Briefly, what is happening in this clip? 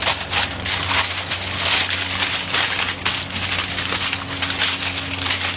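Wrapping material crinkling and rustling with many sharp crackles as it is folded tightly around a turkey breast; a low steady hum runs underneath.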